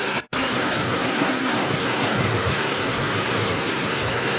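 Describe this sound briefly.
Heavy rain falling steadily.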